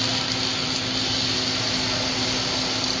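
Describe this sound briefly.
Robotic MIG welder arc-welding steel parts clamped in a fixture, running steadily for the whole stretch, with a low machine hum underneath.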